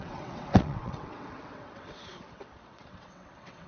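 A single sharp knock about three-quarters of a second in, against a steady outdoor background hiss.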